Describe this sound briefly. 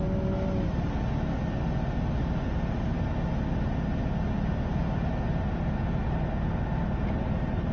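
John Deere 9520RX tractor running steadily under load, a continuous engine and drivetrain drone.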